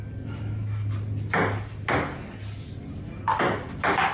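Table tennis ball being hit back and forth, four sharp clicks of the ball striking the paddles and bouncing on the table. A low steady hum runs under it for the first second and a half.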